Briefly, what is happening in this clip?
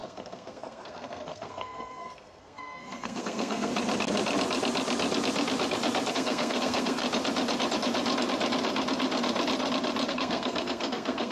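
Caterpillar D6N LGP crawler dozer at work.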